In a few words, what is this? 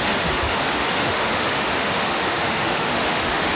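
stream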